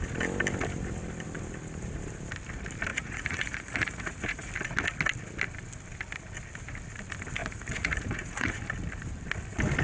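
Bicycle luggage trailer rolling over a rough, potholed dirt road: a light rattling and clicking of the frame and load, with two sharp knocks, one about halfway through and one near the end.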